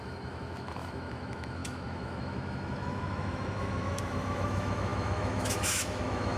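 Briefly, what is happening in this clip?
Freight train's diesel locomotives approaching and passing close by, their engines growing steadily louder.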